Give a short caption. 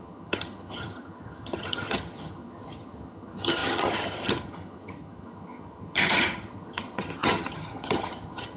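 A cardboard shipping box being cut open with scissors and its flaps pulled back: scattered scrapes, clicks and rustles of cardboard and paper.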